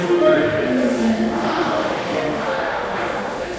Soundscapes > Indoors
LNDN SOUNDS 013
Some snippets of talking recorded in an art gallery in central London. lots of overlapping echoing voices, mostly indecernable. Recorded with a Zoom H6